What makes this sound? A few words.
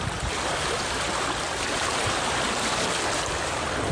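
lake waves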